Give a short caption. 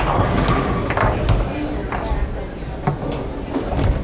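Foosball being played: irregular sharp cracks and clacks of the ball struck by the plastic men and hitting the table walls, with rods knocking, over a background of voices in a large room.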